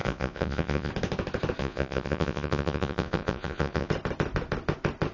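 Axis double bass drum pedal beaters hammering a makeshift practice pad, a cardboard box covered with a taped-on sweater, in a fast, even stream of alternating-foot strokes. This is the alternate heel-down technique, with the feet letting the pedals rebound, which plays louder and faster than standard heel-down.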